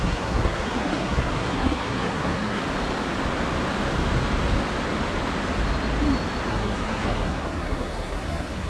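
Steady city street noise, a wash of traffic and wind buffeting the microphone, with a brief thump about eight and a half seconds in.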